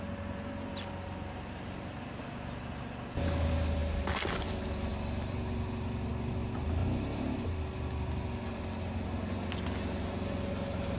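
A car's engine running steadily with a low rumble, which grows louder about three and a half seconds in as the car rolls forward. About a second later comes one sharp crunch as the tyre crushes raw eggs, cracking their shells.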